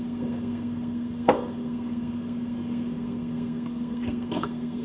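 Kitchen handling sounds as sandwich filling is worked with a spoon and gloved hands: one sharp click about one and a half seconds in, then a few faint taps near the end, over a steady low electrical hum.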